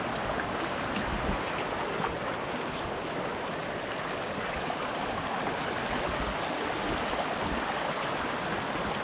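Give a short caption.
Shallow mountain creek rushing steadily over stones and gravel.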